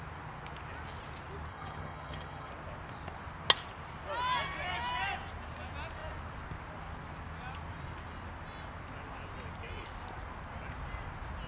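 A softball bat strikes a pitched ball once with a sharp crack about three and a half seconds in, likely fouled off. Short rising-and-falling yells from players follow about a second later, over steady low background noise.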